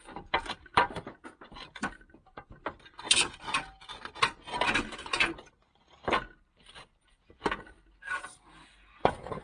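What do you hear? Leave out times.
Clay roof tiles being worked loose and lifted out by gloved hands: irregular scraping and clinking of tile against tile.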